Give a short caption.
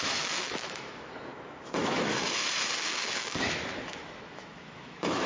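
A Topgun Night Howler 16-shot 500-gram fireworks cake firing shot after shot.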